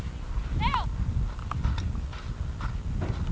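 Polo ponies galloping on grass turf, their hooves drumming irregularly over a low rumble, with one brief high-pitched call about half a second in.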